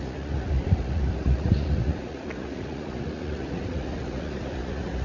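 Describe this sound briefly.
Street ambience heard while walking.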